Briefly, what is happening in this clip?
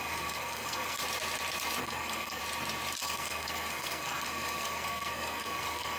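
Robust wood lathe running with a steady whine and a fast, even ticking.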